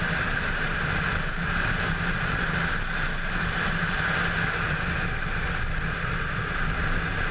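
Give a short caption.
Chevrolet Camaro 1LE driven hard on a road course: a steady, loud mix of engine, wind and tyre noise.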